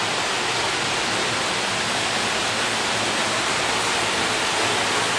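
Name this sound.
water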